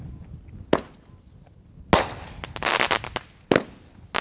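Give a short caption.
A three-minute consumer firework cake firing shot after shot.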